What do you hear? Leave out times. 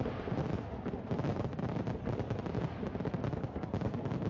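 A dense fireworks barrage.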